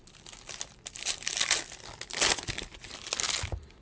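Crinkling and rustling as trading cards and foil card-pack wrappers are handled, in several irregular bursts.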